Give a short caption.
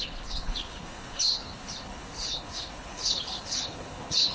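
The recoil pull-starter of an engine-powered sprayer being yanked over and over, in three bursts of about five quick strokes each, without the engine catching: it is hard to start. Faint high chirps run on underneath.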